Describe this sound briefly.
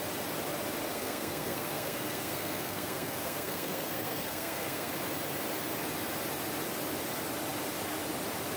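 1998 OMET Multifilm 520 FP flexo printing press running: a steady, even rush of air and machine hum with a faint high whine.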